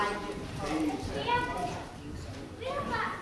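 Indistinct voices of people talking, among them children's voices.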